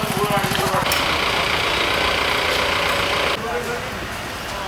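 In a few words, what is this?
vehicle engine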